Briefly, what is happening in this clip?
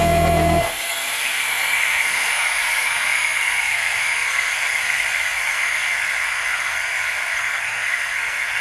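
Coltri high-pressure compressor running.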